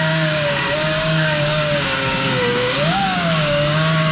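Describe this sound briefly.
Bauer corded die grinder with a grinding stone grinding out a hole in a sheet-metal truck bedside.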